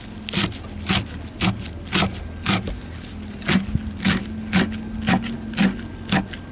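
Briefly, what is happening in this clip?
Chef's knife chopping fresh green herbs on a round wooden log-slice cutting board.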